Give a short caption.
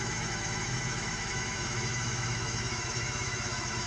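Power drill running steadily under load, its twist bit boring a hole through a sheet-metal box.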